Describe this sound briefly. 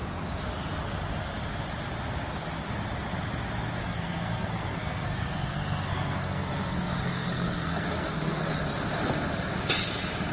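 Interjet airliner's jet engines on landing at runway 23: a steady rumble with a high whine that wavers in pitch.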